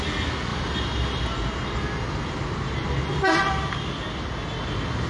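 One short vehicle-horn toot about three and a half seconds in, over a steady low rumble of city background noise.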